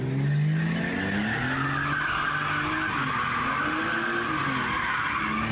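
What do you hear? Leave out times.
Nissan Skyline R34 GT-R's twin-turbo straight-six drifting: the engine holds a steady note.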